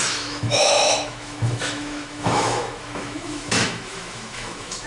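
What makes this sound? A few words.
knocks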